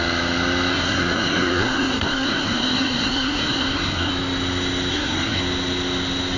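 An engine comes on and settles quickly into a steady, even hum at a constant pitch. A single sharp click sounds about two and a half seconds in.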